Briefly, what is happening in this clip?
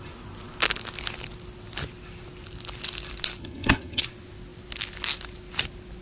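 Foam-bead slime (floam) being squeezed and pressed by fingers in a plastic tub, giving irregular crackling and popping as the beads and slime are worked, with a few louder pops. A faint steady hum runs underneath.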